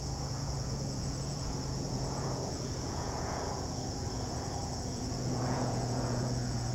The College of New Jersey, Pennington Road, Ewing Township, NJ, USA - Lake Ceva
Lake Ceva at The College of New Jersey